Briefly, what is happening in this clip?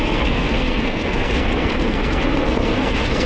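Wind buffeting the camera microphone along with the tyre and trail rumble of a mountain bike being ridden, a steady loud noise.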